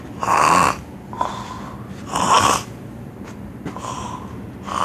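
A person snoring: three breathy snores about two seconds apart, the first the loudest.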